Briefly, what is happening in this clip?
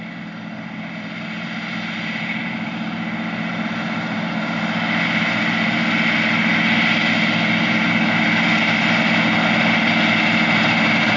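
Allis-Chalmers 4W-220 articulated four-wheel-drive tractor's turbocharged six-cylinder diesel running steadily under load, pulling a 16-row corn planter.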